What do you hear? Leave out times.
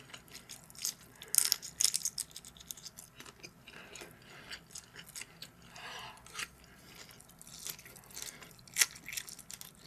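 A person chewing large shrimp nigiri close to the microphone: soft wet chewing with many small mouth clicks and smacks, bunched into a few louder clusters.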